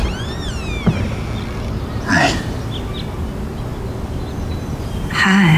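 A few knocks on a wooden front door and a bird chirping outside, then two short, louder sounds as the door is opened, the second with a squeaky pitch.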